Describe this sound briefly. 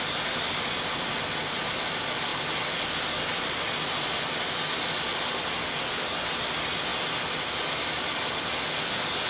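Steady white-noise hiss, even and unbroken, strongest in the upper range.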